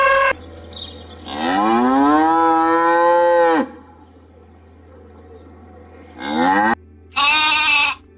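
The tail of an elephant's trumpet call cuts off about half a second in. Then a cow gives a long moo of about two seconds, rising at first and then held. Near the end come two short, higher-pitched calls.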